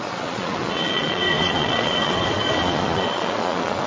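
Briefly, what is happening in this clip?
Steady rushing noise of a bicycle ride through city traffic under a flyover: wind on the microphone and passing road traffic.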